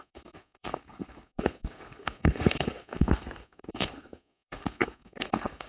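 Footsteps on a rocky stone trail: uneven steps and scuffs with sharp clicks of stone underfoot, the loudest a few heavy steps about two to three seconds in.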